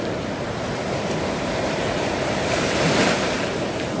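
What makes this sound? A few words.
waves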